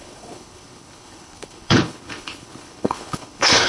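A man taking a drink from a glass mug, close to a lapel mic, against quiet room tone. About two seconds in there is a short breathy exhale after the sip, then a few soft clicks, and a breath near the end.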